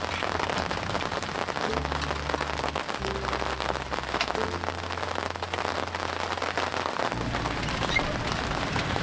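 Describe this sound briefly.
Rain falling steadily: a dense, even patter of drops.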